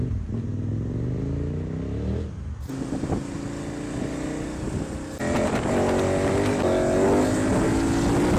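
KTM adventure motorcycle engine accelerating hard, its pitch climbing, heard in three clips spliced together with abrupt changes about a third and two thirds of the way in; the last stretch is the loudest.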